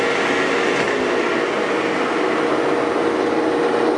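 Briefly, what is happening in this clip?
Old gear-head metal lathe running with its chuck spinning: a steady machine drone of headstock gears and motor, with a cluster of steady low hums and a fainter high whine above them.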